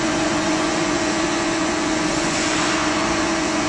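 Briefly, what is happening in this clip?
PWS-100 fatigue testing machine running a fatigue test: a steady mechanical hum with a clear held tone.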